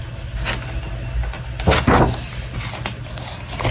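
Paper catalog pages being handled and turned, with one short, sharp rustle about two seconds in and more paper rustling starting near the end. Otherwise only faint handling noise.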